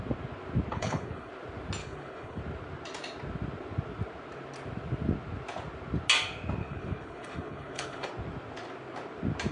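Metal clicks and clinks of a long wrench bar and socket working the rear axle nut of a Yamaha YBR motorcycle, irregular and spaced out, with one louder ringing clink about five and a half seconds in. A steady fan-like whir runs underneath.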